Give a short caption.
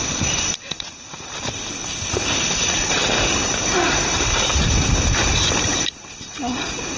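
Footsteps and rustling of hikers moving through leaf litter and undergrowth on a rainforest trail, with faint, indistinct voices and a steady high thin tone underneath.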